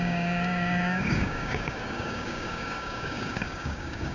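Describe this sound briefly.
Water rushing and sloshing along a log flume channel around a drifting log boat, a steady wash of flowing water.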